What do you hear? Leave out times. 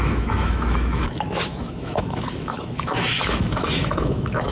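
French bulldog lapping water from the trough of a portable dog water bottle: a run of irregular wet clicks and slurps.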